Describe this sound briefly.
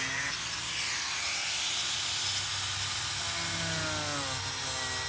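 Cordless angle grinder with a cut-off disc cutting through fiberglass bus siding, its motor pitch dipping and rising as the disc bites.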